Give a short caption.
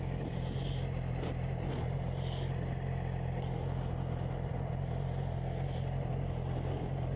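A 2007 Yamaha YZF-R6's 600 cc inline-four engine idling steadily, with no revving.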